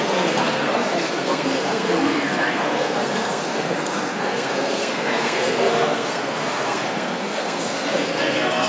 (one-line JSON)
{"title": "British Library Cafe - Can We Steal Your Chair?", "date": "2013-02-16 13:16:00", "description": "At lunchtime during the In The Field symposium at the British Library I sat in the library cafe eating my ham and egg sandwich. Within seconds of pressing record a lady approached me and asked \"Can we steal your chair\". An interesting collection of words - 'we' as in not just her and 'steal' as in taking something that belongs to someone else.\nRecorded on iPhone 5 with 'iSaidWhat?!' App. Trimmed and saved in Audacity.", "latitude": "51.53", "longitude": "-0.13", "altitude": "34", "timezone": "Europe/London"}